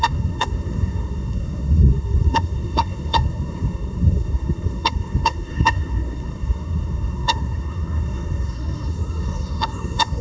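Common moorhen giving short, sharp call notes, mostly in runs of two or three a few tenths of a second apart, with gaps of about two seconds between runs. A low thump comes about one and a half seconds in, over a steady low rumble.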